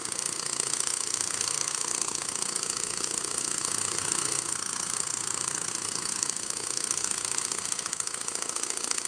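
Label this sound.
flapping-wing robot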